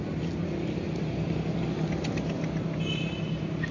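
Steady low hum of a running engine, with scattered light clicks and a brief high chirp about three seconds in.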